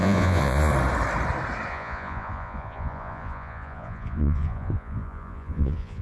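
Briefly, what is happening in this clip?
1965 Corvair Corsa's turbocharged air-cooled flat-six, converted to fuel injection, driving past.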